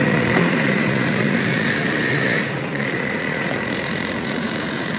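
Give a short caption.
A steady mechanical rumble with a faint high whine.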